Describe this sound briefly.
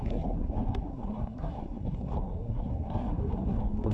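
Wind buffeting the microphone over choppy water lapping against a low layout boat, a loud, steady rumble.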